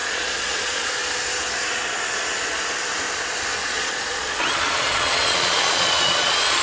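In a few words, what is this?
shop vacuum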